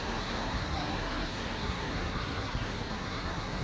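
Steady rushing of water pouring over a series of shallow rocky cascades.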